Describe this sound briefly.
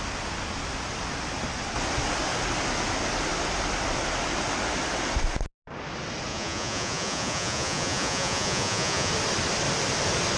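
Rushing water of a rocky stream and waterfall: a steady, even sound of cascading water.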